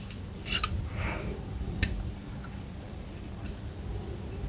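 Small metallic clicks of steel pliers on a bent steel wire: a few faint ticks at the start, a short cluster just under a second in and one sharp click about two seconds in, otherwise near silence.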